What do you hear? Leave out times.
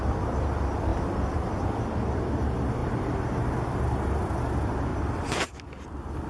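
Steady drone of distant interstate highway traffic, heavy in the low rumble.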